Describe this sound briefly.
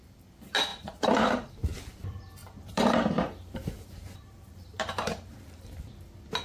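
Handling noises of household storage items: plastic containers, bowls and jars rustling and clattering.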